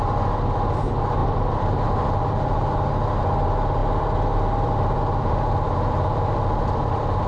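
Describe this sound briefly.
Ural logging truck's YaMZ-238 V8 diesel pulling steadily under load up a hill, with a steady whine over the engine note.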